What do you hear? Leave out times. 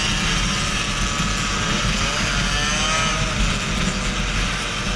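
Moped engine running, its pitch climbing and falling with the throttle.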